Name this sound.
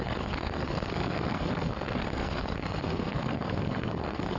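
drone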